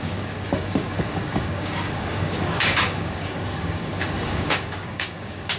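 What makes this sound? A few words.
hand clapping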